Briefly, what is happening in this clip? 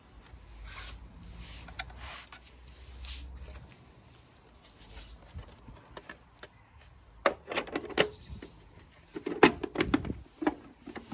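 Plastic battery box of a Pride Go Go Elite mobility scooter being handled: scattered small clicks and scrapes of plastic and battery connectors.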